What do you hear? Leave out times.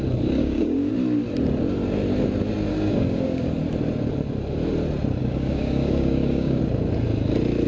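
Dirt bike engine ridden hard, revving up and down over and over as the throttle opens and closes, with a few sharp ticks and clatter along the way.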